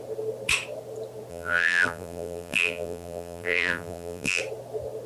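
Three sharp clicks about two seconds apart, alternating with two soft, breathy blowing sounds.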